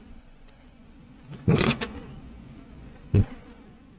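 A near-quiet room broken by a man's short breathy laugh about two seconds in, and a brief puff of breath near the end.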